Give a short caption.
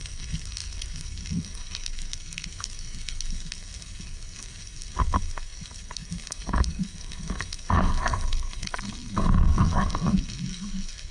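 Underwater sea ambience heard through a camera's waterproof housing: a steady fine crackling typical of snapping shrimp on a rocky reef.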